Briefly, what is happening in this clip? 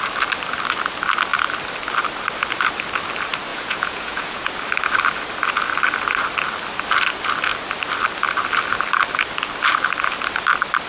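Rice weevils moving inside stored grain, heard through a high-sensitivity vibration pickup: irregular clusters of sharp ticks and scratches over a steady hiss, giving an impression of twisting and turning.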